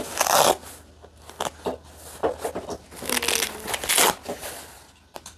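Removable patches being peeled off and pressed back onto a felt laptop sleeve: two short tearing noises, with light taps and handling between them.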